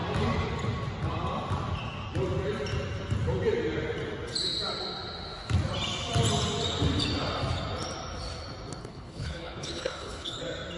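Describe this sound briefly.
A basketball bouncing repeatedly on a hardwood gym floor during a pickup game, with players' voices calling out over it in the large gym hall.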